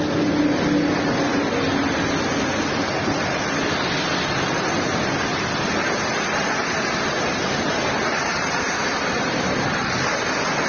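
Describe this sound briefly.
High-pressure water jet from a pressure-washer lance spraying against a truck trailer's tarpaulin curtain side: a steady, loud hiss of spray.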